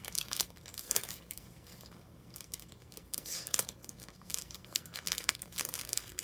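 Clear plastic packaging sleeve of a makeup brush crinkling in the hands as the brush is worked out of it: a run of irregular crackles and rustles.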